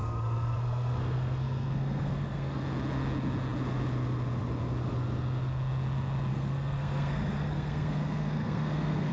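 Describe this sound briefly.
Formula Renault single-seater's engine heard on board at full throttle, the note climbing steadily with a thin rising whine.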